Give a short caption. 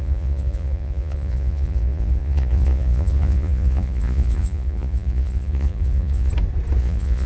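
Jeep Wrangler driving over a rough, rocky dirt trail, heard from inside the cab: a steady low engine and tyre rumble with scattered rattles and knocks from the bumpy ground.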